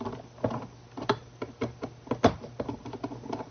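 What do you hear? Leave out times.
Hand tool and stiff cable wires worked inside a plastic electrical box, making irregular rapid clicks and scratches with a few sharper knocks. The cable ends are being prepared by stripping the sheathing and sorting the wires.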